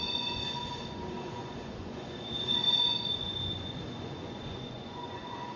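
Mont-Blanc Express metre-gauge electric train coming down a curving track, its wheels squealing in high steady tones over a low rumble. The squeal sounds once at the start and again, louder, about two and a half seconds in.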